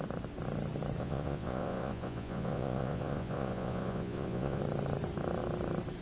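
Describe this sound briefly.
Domestic tabby cat purring steadily.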